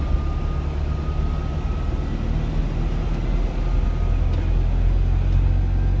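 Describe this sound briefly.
Optare Metrodecker double-decker bus under way, heard inside the upper deck.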